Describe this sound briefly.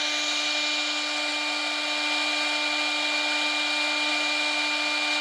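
CNC router spindle running at a steady high whine while its bit cuts through 22 mm compact board.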